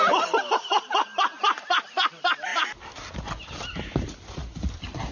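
A person laughing hard in quick, evenly repeated bursts for about three seconds. Then, after a sudden change, a horse's hooves thud on sandy ground with a low rumble of wind on the microphone.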